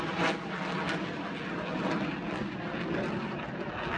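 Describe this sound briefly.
Loud, continuous jet engine noise from a delta-wing fighter jet flying overhead.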